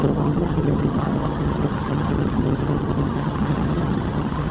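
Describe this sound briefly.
Heavy, steady wind noise buffeting a GoPro's microphone on a moving motorcycle, covering the engine and road sound.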